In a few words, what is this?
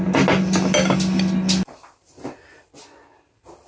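voice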